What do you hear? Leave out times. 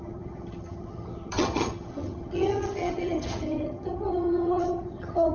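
A steady low hum with no identifiable source throughout.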